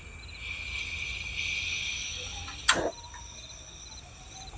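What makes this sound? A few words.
camp stove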